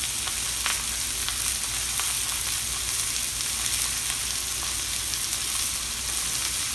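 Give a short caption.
Skirt steak and sliced peppers and red onion sizzling steadily on a hot stainless-steel teppanyaki griddle plate, with fine crackling throughout.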